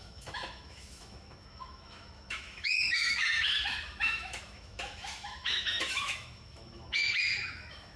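Animal calls in a few separate loud bursts, a second or so each, over a faint steady high tone.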